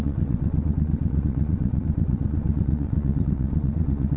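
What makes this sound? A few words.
motorcycle engine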